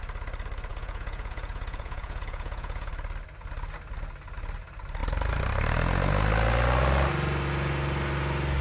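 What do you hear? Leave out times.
Sonalika tractor's diesel engine idling.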